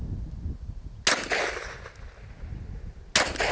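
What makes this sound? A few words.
pistol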